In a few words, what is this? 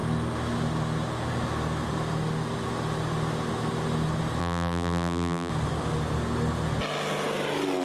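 airplane engine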